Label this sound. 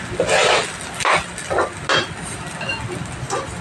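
spatula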